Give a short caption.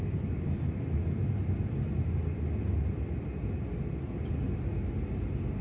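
Steady low rumble of a vehicle's engine and road noise, heard from a vehicle on the road.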